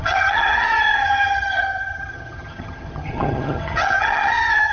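Rooster crowing twice: a long call just after the start and another about four seconds in, each held for about a second and a half and dropping slightly at the end.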